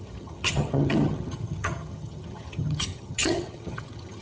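A spoon clinking and knocking against a stainless steel stockpot while stirring chicken into a thick white sauce: a handful of faint, sharp clinks spread out, with a few soft thuds from the mixture.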